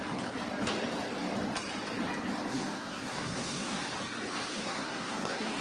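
Ice hockey play in an indoor rink: a steady rush of skate blades on the ice with a few sharp clacks of sticks and puck, over a steady low hum from the arena.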